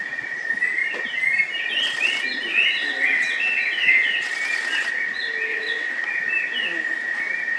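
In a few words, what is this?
birds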